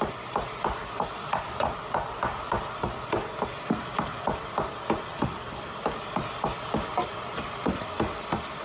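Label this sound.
cooking utensil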